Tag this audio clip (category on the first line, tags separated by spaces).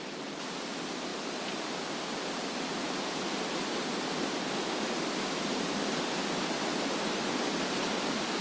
Soundscapes > Other
gusts howling wind wind-chimes